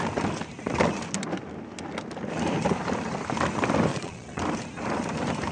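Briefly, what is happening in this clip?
Mountain bike being ridden down a dirt singletrack, heard from a handlebar-mounted action camera: tyres rolling over dirt with wind rushing on the microphone.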